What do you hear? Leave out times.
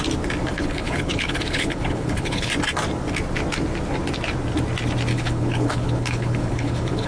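Precision screwdriver backing out tiny M2 screws from a 3D-printed ABS watch case: scattered small clicks, scrapes and light plastic handling noises, with small metal screws set down on the table.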